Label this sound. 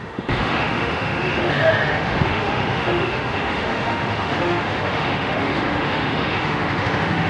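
ambient noise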